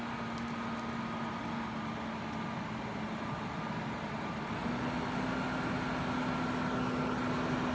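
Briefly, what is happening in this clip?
Case IH Magnum 370 CVX tractor's diesel engine running as the tractor drives closer, growing steadily louder, its steady engine note stepping up and down a little in pitch.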